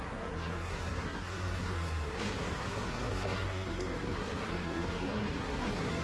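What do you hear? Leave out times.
Street traffic going by: car engines and road noise rising and falling steadily, with a few light clicks.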